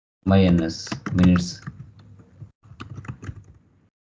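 Computer keyboard being typed, a run of separate key clicks, with a brief voice in the first half.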